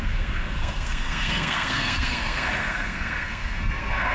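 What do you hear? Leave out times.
Car driving along a paved road, heard from inside the cabin: a steady low engine and tyre rumble.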